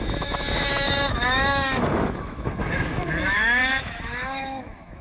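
Snowmobile engine revving hard in deep snow, its pitch sweeping up and dropping back several times, easing off near the end.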